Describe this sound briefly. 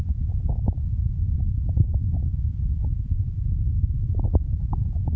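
Hands cupping and moving over the ears of a binaural microphone: a steady muffled low rumble, with small crackling pops and taps scattered through it.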